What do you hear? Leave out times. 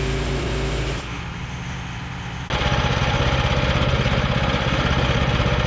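Woodland Mills HM122 portable bandsaw mill's gas engine running steadily while the saw head is pushed along a log. The sound changes level and tone abruptly several times where the footage is cut.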